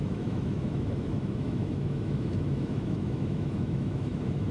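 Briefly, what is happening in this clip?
Cabin noise of a Boeing 737-800 on approach, heard from a window seat beside the wing: its CFM56-7B26 turbofans and the airflow past the fuselage make a steady, low rumble.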